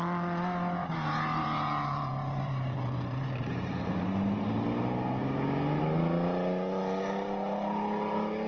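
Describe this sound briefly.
Race car engine running hard, its pitch climbing and falling as it accelerates and slows.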